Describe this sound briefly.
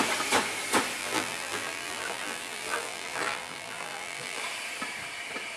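Steam locomotive at the head of the train working hard: a burst of steam hiss.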